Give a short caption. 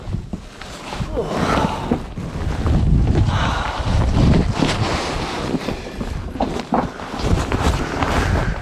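A person crawling over loose rock in a narrow cave passage: clothing rubbing against the camera and knees and gloved hands scraping and knocking on stones.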